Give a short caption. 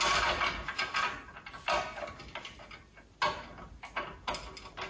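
Screws being turned with a hand screwdriver into a metal TV-stand mounting bracket: irregular small metallic clicks and scrapes.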